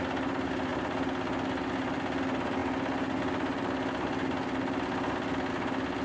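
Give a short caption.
Rice husk grinding mill running steadily under load, grinding husks into fine bran: a constant machine hum with a dense grinding hiss, unchanging throughout.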